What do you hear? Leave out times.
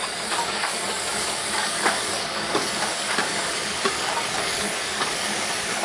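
Steam tank locomotive drawing near and passing with a train of coaches.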